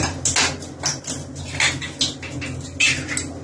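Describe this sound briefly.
Eggs being cracked open with a kitchen knife over a mixing bowl.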